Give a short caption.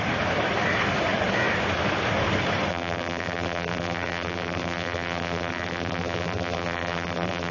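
Tube well water gushing steadily from an open iron outlet pipe and splashing into a concrete tank.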